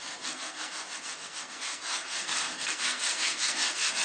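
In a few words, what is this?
scraping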